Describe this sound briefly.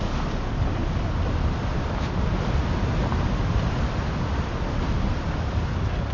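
Rough ocean surf breaking on black lava rocks along the shore, a steady rushing of water.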